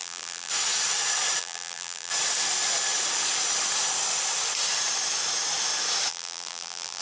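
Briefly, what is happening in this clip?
Steady high-pitched hiss of forest ambience, with three sharp clicks.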